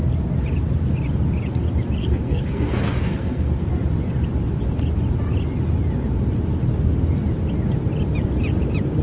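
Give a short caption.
Birds chirping with short, scattered calls over a steady low rumble.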